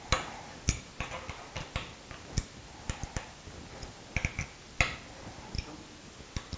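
Hex key tightening the screws that hold the jaws onto a Hurricane HTC125 four-jaw woodturning chuck: faint, irregular metal clicks and ticks as the key seats and turns in the screw heads, a few of them louder, about a second and four and a half seconds in.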